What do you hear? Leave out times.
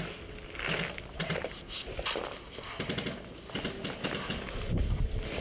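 Footsteps and the rustle of tall weeds and leaves brushing against a moving player.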